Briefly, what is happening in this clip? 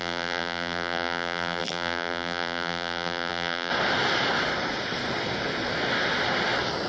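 MAP gas hand torch burning with a steady hiss as it heats an aluminum joint for Alumiweld brazing rod.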